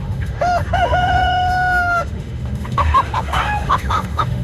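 A rooster crows once, a long held call of about a second and a half. A run of short, quickly repeated clucking notes from chickens follows.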